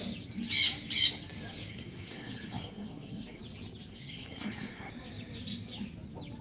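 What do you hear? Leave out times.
Birds chirping and calling steadily in the background, many short falling chirps.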